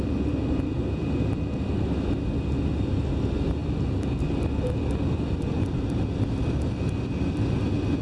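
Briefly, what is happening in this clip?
Jet airliner engines and rushing air heard from a window seat inside the cabin: a loud, steady rumble through takeoff and climb.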